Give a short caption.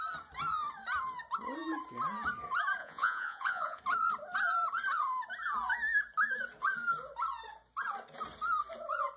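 A litter of Brittany puppies whining and yipping.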